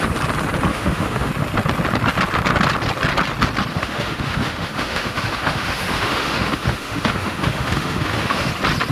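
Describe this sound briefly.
Wind rushing over the microphone of a moving two-wheeler, with engine and road noise underneath.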